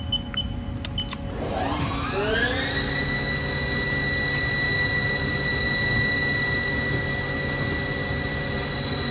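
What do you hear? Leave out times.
Haas TL3 CNC lathe spindle drive whining.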